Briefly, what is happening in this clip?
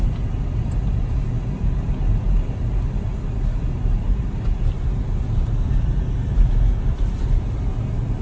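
Car driving along a road, heard from inside the cabin: a steady low rumble of tyres and engine, with a few short, louder low swells along the way.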